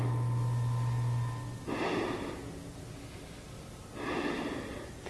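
A man breathing slowly and deeply while holding a full backbend (wheel pose): three faint breaths about two and a half seconds apart. A steady low hum runs under the first breath and cuts off about one and a half seconds in.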